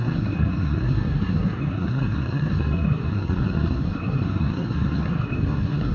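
Fishing reel being wound in: a steady low whirring with rapid pulsing and a faint high tick about once a second, the lure being retrieved after a cast.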